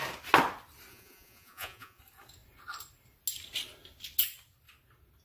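Light metal clicks and scrapes from a bearing-press tool with a long threaded rod, handled by hand at the crankshaft end after its bolt has stripped. The loudest sound is a short rasp about half a second in; the clicks come scattered between about two and four and a half seconds in.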